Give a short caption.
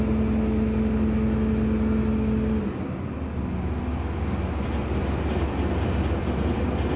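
Vactor 2110 combination sewer truck's machinery running steadily: a heavy diesel drone with a steady whine on top.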